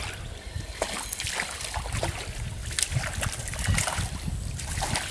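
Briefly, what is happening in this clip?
Hooked brown trout splashing repeatedly at the surface of a small stream as it is played and brought in, over the steady trickle of the flowing water.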